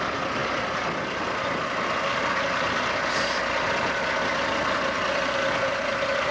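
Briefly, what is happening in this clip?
Diesel semi truck idling steadily.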